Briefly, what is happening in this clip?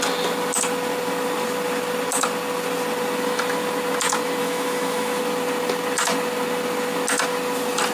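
Rizum Z15 mechanical keyboard with clicky optical blue switches.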